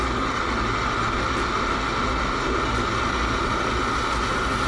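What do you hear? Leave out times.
Honda CBR250R's single-cylinder engine running at a steady cruise, mixed with steady wind and road noise.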